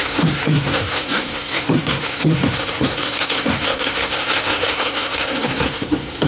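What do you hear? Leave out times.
Hot oil in an electric deep fryer sizzling and crackling around a wire basket of homemade fries in their short final fry.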